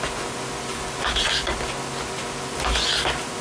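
Kitchen knife slicing elk backstrap into steaks on a wooden cutting board: a few faint slicing scrapes, with sharp taps of the blade on the board near the end.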